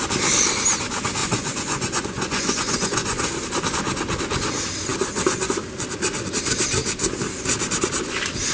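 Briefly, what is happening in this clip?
Abrasive pad scrubbing surface rust off the steel of a small H&R revolver: a continuous rapid rasping rub.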